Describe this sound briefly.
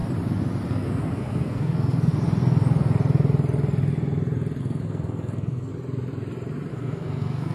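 A motor vehicle's engine running steadily.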